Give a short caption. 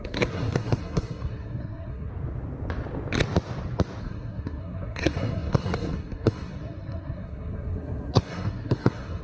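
Aerial fireworks shells bursting overhead.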